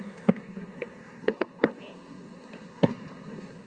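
Aerial fireworks shells bursting, five sharp bangs: one about half a second in, a quick cluster of three around a second and a half, and one about three seconds in, with voices murmuring in the background.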